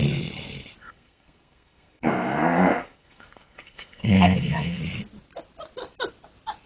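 A dog making three short, low, wavering sounds, each under a second long, about two seconds apart.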